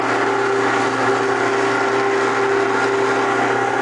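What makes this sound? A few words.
jointer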